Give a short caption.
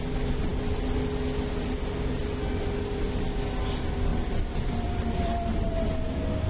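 Cabin sound of an Iveco Urbanway 18 articulated bus with a natural-gas (CNG) engine on the move: a steady engine and driveline whine over road rumble.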